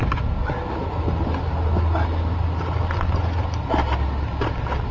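Wind rumbling on a handheld camera's microphone, with scattered clicks and scuffs of footsteps on a rocky trail during a steep climb.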